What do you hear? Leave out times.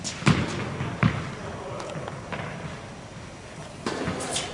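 Tennis balls struck by rackets and bouncing on an indoor court: several sharp pops that echo in the hall.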